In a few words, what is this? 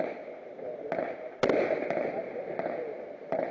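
fireworks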